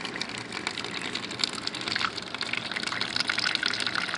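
Keurig coffee brewer dispensing a thin stream of hot liquid from its spout into a mug, a steady splashing pour that gets slightly louder partway through.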